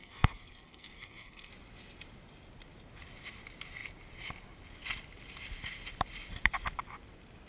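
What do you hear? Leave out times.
Dry leaf litter and twigs rustling and crunching under someone moving through the woods, with scattered sharp snaps and clicks.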